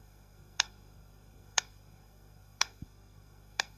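Pyramid-shaped mechanical pendulum metronome ticking at an even beat, about one sharp tick a second, over a faint steady hum.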